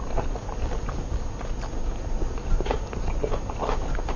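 A person chewing a mouthful of a plant-based mushroom-and-walnut burger patty, with faint scattered mouth clicks.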